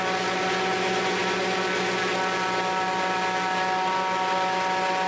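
Raptor aircraft's Audi 3.0 V6 turbodiesel engine running steadily at about 80% throttle during a static run-up, turning its pusher propeller; a steady, even drone.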